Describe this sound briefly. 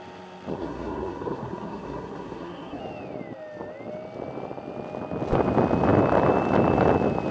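Slow Stick model plane's electric motor and propeller running in flight.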